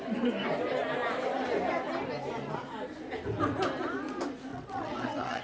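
Several people in a congregation talking over one another, with a woman laughing.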